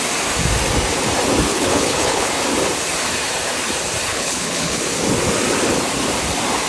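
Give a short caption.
Greenworks Pro 3000 psi electric pressure washer spraying through a 40-degree tip.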